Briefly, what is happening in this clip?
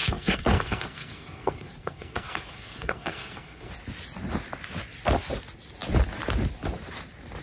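Glossy magazines being handled and paged through: paper rustling and sliding, with scattered soft taps.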